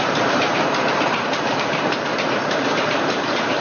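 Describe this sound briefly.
Small electric motor driving a miniature flour mill through rubber-band belts, running with a steady, loud mechanical noise as the mill grinds wheat into flour.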